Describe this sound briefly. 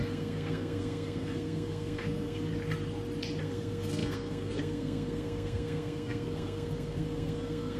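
Eating with the fingers: faint scattered smacks and clicks of chewing and picking at chicken and rice, over a steady electrical hum.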